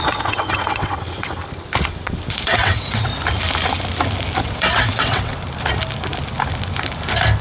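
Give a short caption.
Wooden stir stick scraping and knocking in a metal fry pan over coals, with a handful of sharp metallic clinks from the pan and its wire handle.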